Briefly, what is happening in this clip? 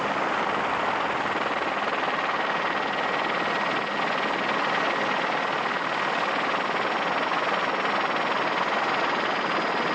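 Helicopter's engine and rotor noise heard from aboard, a steady, unbroken noise with a faint thin whine held on one pitch.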